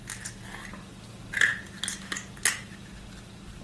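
A small white plastic surprise-egg toy capsule being handled and pried open, giving a few light plastic clicks and rustles, with the sharpest click about two-thirds of the way through.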